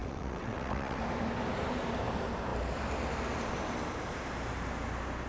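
Steady road traffic noise with a low rumble, swelling as a vehicle passes in the middle.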